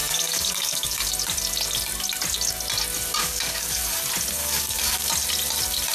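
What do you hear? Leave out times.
Oil sizzling in a metal wok while a metal spoon stirs and scrapes, with many sharp clicks against the pan.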